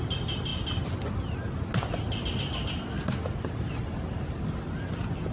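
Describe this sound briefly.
A bird calling in two short, rapid, high trills, with three sharp clicks or snaps, the loudest sounds, scattered among them.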